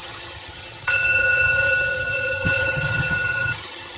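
A small meditation bell struck once, ringing faintly with a clear, steady tone that fades out over about two and a half seconds, followed by a soft knock.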